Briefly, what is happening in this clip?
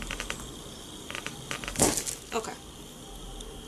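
Wax chunk loaf cracking under a crinkle-cut blade pressed down through it: a few faint clicks.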